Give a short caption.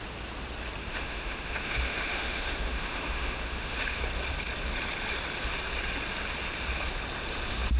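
Canoe paddling through a shallow river riffle: rushing, splashing water around the hull over a steady low rumble.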